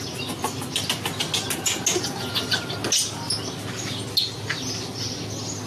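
Metal wire bicycle-style basket on a motorbike rattling and clicking as a baby macaque is put into it and clambers on the mesh: a quick irregular run of sharp rattles over a few seconds, the loudest about one and a half, two and a half and four seconds in.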